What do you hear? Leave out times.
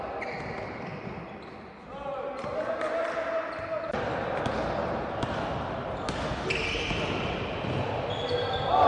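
Basketball game sound in an echoing gymnasium: a ball bouncing, short squeaks, and players' voices.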